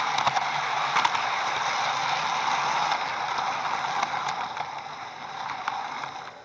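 HO-scale model train rolling along the track, a steady whirring rattle of wheels and motor with occasional clicks. It stops suddenly about six and a half seconds in.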